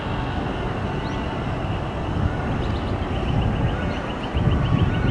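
Outdoor background: a steady low rumble, with a rapid run of short high chirps, about five a second, through the second half.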